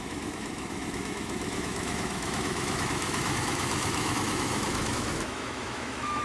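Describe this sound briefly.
Diesel dump truck driving past with its engine running loud.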